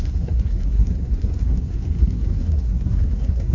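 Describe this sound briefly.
Fire burning in a fireplace: a steady low rumble of flame with a few sharp crackling pops, two of them clearer than the rest.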